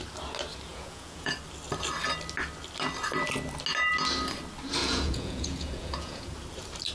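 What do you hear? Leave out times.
Wooden spoon scraping and clinking against a ceramic plate as food is scooped up, in irregular sharp clicks, some with a short ringing tone, along with chewing.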